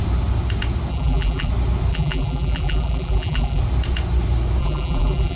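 Flashlight's push-button switch clicked repeatedly: seven quick double clicks, press and release, about two-thirds of a second apart, cycling it through its modes.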